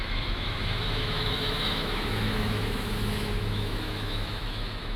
桃米里, Puli Township - At the junction
At the junction, Traffic Sound, Birdsong
Puli Township, 桃米巷, 29 April, 07:58